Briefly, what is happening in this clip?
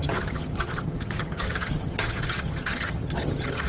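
A WRM 2021 magnetic 3x3 speedcube being turned at speed, a fast irregular clicking and clacking of its layers.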